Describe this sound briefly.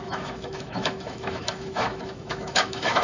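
Pliers gripping and working a thin metal holding band off a wooden bucket: irregular small clicks and scrapes of metal against wood.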